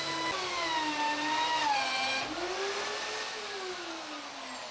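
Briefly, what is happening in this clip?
Handheld electric sander running against a wooden skateboard deck.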